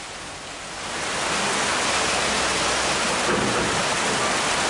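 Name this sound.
rain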